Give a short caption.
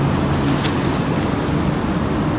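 Road traffic on a city street: cars driving past.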